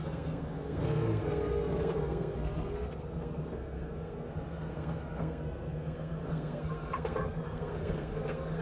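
Forestry mulcher heard from inside its cab, running under load with a steady low drone as its head grinds brush and soil. It gets a little louder about half a second in, with a few sharp ticks later on.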